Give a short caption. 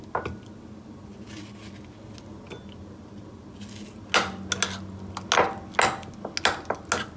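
Dishes, glassware and cutlery clinking and knocking.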